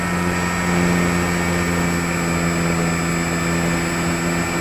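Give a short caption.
The HobbyKing Walrus glider's electric motor and propeller powering up.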